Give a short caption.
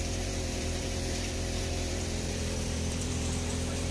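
Multicrop thresher with three fans running steadily while threshing: a loud, constant mechanical drone with several steady low tones.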